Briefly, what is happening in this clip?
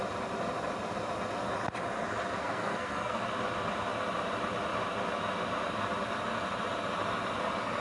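Used-oil burner stove running with a blue flame.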